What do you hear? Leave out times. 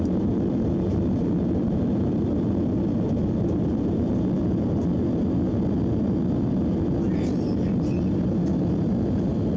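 Steady cabin noise inside an Airbus A330-300 airliner in flight: an even, low rumble of engine and airflow noise that does not change.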